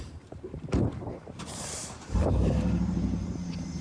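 A sharp thump about a second in, like a car door shutting, then a little past halfway a car engine starts and settles into a steady low idle.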